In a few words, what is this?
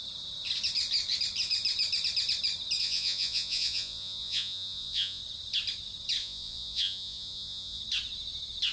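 birds and insects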